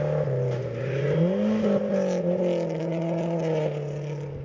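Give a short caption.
Volvo 240 rally car engine at full throttle, revving up and dropping back at each gear change as it accelerates hard on gravel. The pattern repeats over several runs.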